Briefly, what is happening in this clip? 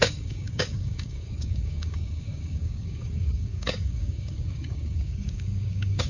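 Water sloshing and trickling as live catfish are handled in a wet wicker basket.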